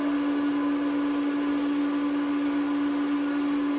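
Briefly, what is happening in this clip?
Steady electric hum from a motor or appliance: one constant low-mid tone over a faint even hiss.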